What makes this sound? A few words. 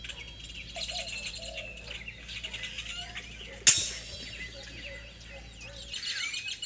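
sword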